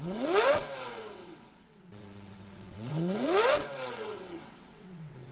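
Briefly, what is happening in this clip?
Lamborghini Murciélago V12 revved in neutral: four sharp blips that climb quickly and fall back to a steady idle.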